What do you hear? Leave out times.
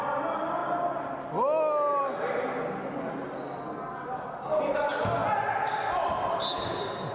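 Basketballs bouncing on an indoor gym floor during play, with short high squeaks and players' indistinct voices, all echoing in a large hall.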